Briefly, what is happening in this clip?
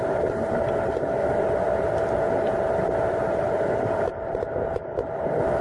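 Muffled underwater sound picked up by a submerged camera: a steady droning hum over water noise, of the kind a distant boat engine carries through the sea.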